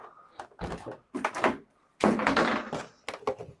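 Hard drum cases knocking and scraping as one is lifted and set down on top of another, with the loudest, longest clatter about halfway through.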